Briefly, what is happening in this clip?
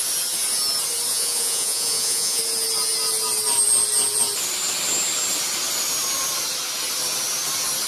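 Angle grinder running with an abrasive disc against steel: a steady grinding hiss with a high whine that sags slowly in pitch as the disc bites.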